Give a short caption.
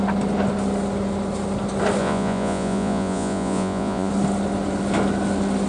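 Steady, low drone of a moored fishing boat's engine running at the quay, with plastic fish baskets knocking now and then as they are handled.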